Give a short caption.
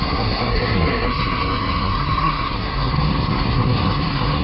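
Radio-controlled model airplane motors whining high overhead, their pitch gliding slowly down as they fly past, over low wind rumble on the microphone.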